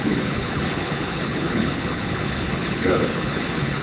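Steady room noise with a low hum, and a brief faint voice about three seconds in.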